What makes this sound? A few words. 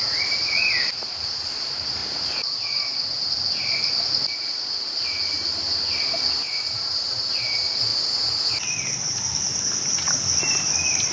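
insects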